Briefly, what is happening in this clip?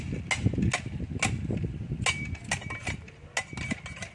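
Kitchen knife working on a fish as it is cleaned.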